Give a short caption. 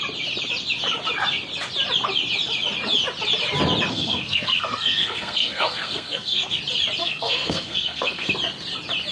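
A flock of young native chickens peeping and clucking nonstop, many high calls overlapping.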